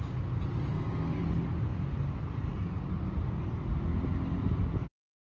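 Steady low rumble of street traffic with wind buffeting the microphone. The sound cuts off abruptly into dead silence about four and a half seconds in.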